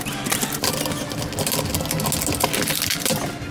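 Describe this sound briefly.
Clear plastic blister pack of an action figure being handled and opened by hand.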